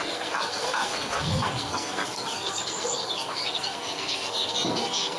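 Husky dog whining and giving short yips, with high twittering behind.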